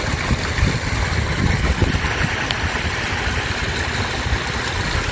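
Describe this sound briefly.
Steady rushing of moving pond water, with a low rumble underneath.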